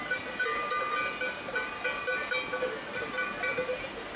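Cowbells on a walking herd of cattle clanking irregularly, many overlapping ringing strikes.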